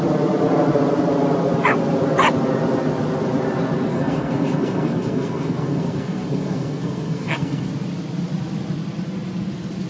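Short, high yelps from two small dogs at play, three times: twice close together about two seconds in, and once about seven and a half seconds in. Under them runs a steady hum of several even tones that slowly fades.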